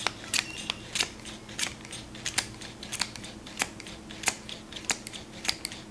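Wacaco Nanopresso hand pump being worked stroke after stroke, with a sharp click on each stroke, about one every half second or so, while espresso is pressed out through the NS capsule adapter.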